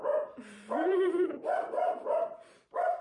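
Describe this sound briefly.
Dog barking.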